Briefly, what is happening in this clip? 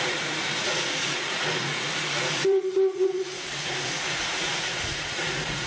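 Rio Grande Southern No. 20 steam locomotive hissing steadily as steam vents from its open cylinder cocks.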